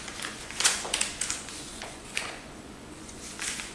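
Handling noise from a Bosch GWS 7-115 E angle grinder's plastic housing and power cord as it is turned over in the hands: scattered light clicks and rustles, a small cluster about a second in and a few more near the end. The motor is not running.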